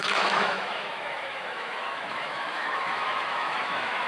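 A single sharp crack of the starter's gun about a quarter second in, starting the race, followed by steady crowd noise from the stadium stands.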